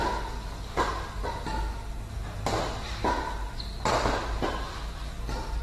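Badminton rackets striking a feather shuttlecock during a doubles rally: a string of sharp hits, roughly one every second, each ringing briefly in the hall.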